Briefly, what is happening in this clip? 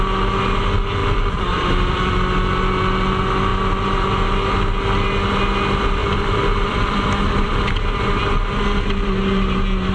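Onboard sound of a shifter kart's two-stroke engine running hard at high revs.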